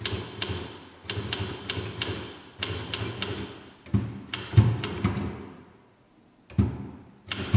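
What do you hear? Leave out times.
A 1960s Optima M12 manual type-bar typewriter being typed on.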